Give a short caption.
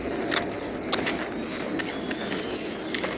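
Pigeons pecking grain and pellets from a plastic tub: quiet, irregular small clicks and crunches of beaks striking the feed, with a light rattle of grain.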